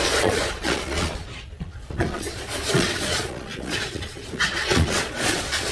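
Styrofoam packing blocks rubbing and scraping against a metal table-saw fence bar as it is tugged and worked loose from the foam, with scattered small knocks and clicks.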